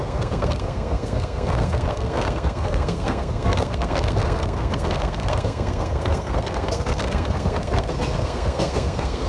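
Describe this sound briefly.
Passenger train coach running on the rails, heard from an open window: a steady rumble of the wheels with clicks over the rail joints, and wind on the microphone.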